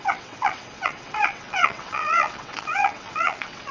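Five-week-old French Bulldog puppies crying: a string of about ten short, high cries, roughly two or three a second, most dropping in pitch, with one longer, wavering cry about halfway through.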